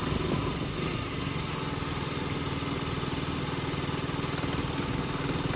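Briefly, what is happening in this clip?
An engine running steadily at an even speed, with a constant low hum and no change in pitch.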